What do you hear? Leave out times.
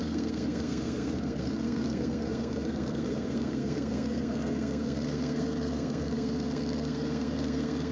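Pro Street drag motorcycles idling while stationary, a loud steady engine drone made of several even tones.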